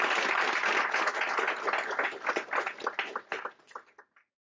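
Audience applauding, a dense patter of many hands clapping that thins to scattered single claps and stops about four seconds in.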